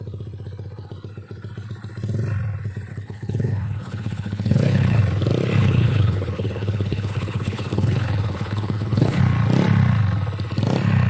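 Honda Click scooter's single-cylinder engine, bored up to 170cc and fitted with an aftermarket racing pipe, idling and then revved in a series of short throttle blips from about two seconds in.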